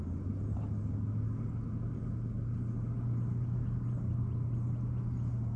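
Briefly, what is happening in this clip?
An engine running with a steady low hum.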